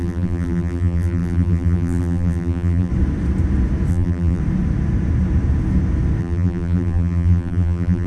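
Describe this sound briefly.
Steady low rumble of cabin noise inside a Boeing 787-9 taxiing after landing, with a faint steady tone and a few faint clicks.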